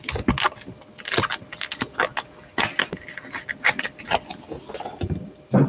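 Irregular light clicks and taps from football trading cards being handled and flipped through.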